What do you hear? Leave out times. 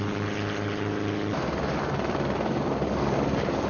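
A Schweizer 269C light piston helicopter hovering.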